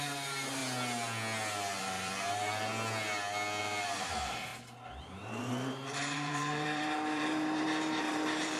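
Small 4-inch benchtop table saw cutting an FR4 circuit board: the motor whines with a grinding hiss. Its pitch sags as the board is fed into the blade, drops almost to a stop about four and a half seconds in, then speeds back up and runs steady. The saw is bogging on fibreglass board that is too tough for it to cut cleanly.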